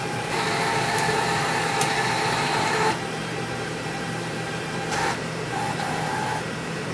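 Small electric drive motors of a homemade wheeled robot whirring with a steady whine for about two and a half seconds as the robot turns, then a fainter short whir near the end.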